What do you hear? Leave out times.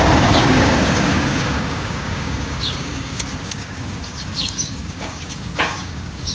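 Coloured pencil scratching on notebook paper in many short strokes, heard as quick high scratches throughout.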